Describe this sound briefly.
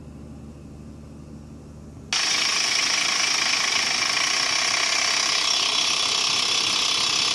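BPI 112 rock drilling rig running with a low, steady hum.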